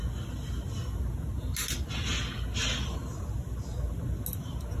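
Small steel parts of a Sig Sauer P365 XL fire control unit handled and worked loose by hand. There are two quick light clicks a little under two seconds in, a soft scraping rustle just after, and another faint click near the end.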